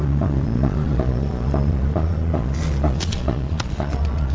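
Steady low rumble of street traffic with light, evenly spaced knocks, then sharp squeaks and clicks from about two and a half seconds in as a styrofoam takeaway box is pressed shut.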